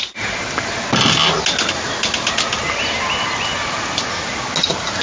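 Hand screwdriver driving screws into the steel leg bracket of a plastic folding table: a few short runs of clicking and rattling about a half to one and a half seconds in, then a single sharp click near the end.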